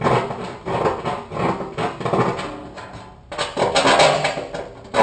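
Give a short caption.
Hand file rasping over the cut edge of a sheet-metal car fender, breaking a sharp 90-degree corner.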